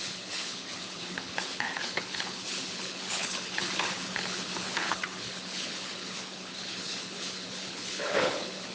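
Metal chopsticks clicking and scraping against a porcelain plate and sauce bowl while picking up and stirring slices of raw fish, a scatter of light clicks over a steady hiss.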